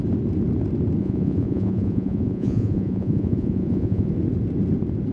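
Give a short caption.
Steady low roar of a Ryanair Boeing 737-800's jet engines and rushing air, heard inside the passenger cabin as the airliner climbs after take-off.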